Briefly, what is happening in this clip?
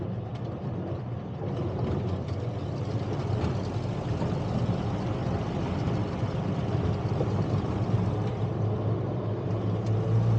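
M151 military jeep's four-cylinder engine running as the jeep drives, with road and wind noise.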